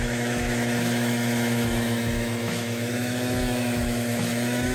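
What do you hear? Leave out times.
Gas backpack leaf blower's two-stroke engine running at high speed, blowing snow.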